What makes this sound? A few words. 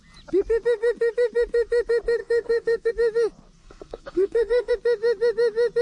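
hen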